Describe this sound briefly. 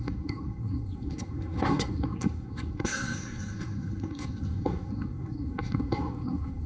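Tennis serves on an outdoor hard court: two sharp strikes of the racket on the ball.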